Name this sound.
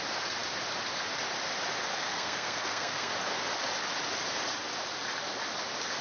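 rain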